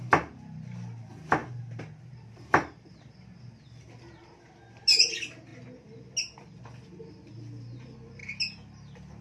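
Large kitchen knife chopping on a wooden chopping block: three sharp knocks about a second apart. About four and a half seconds in comes a louder short high chirp, with a single click after it and another chirp near the end.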